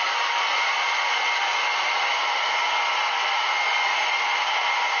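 Handheld hair dryer blowing steadily: an even rush of air with a faint, steady motor whine underneath.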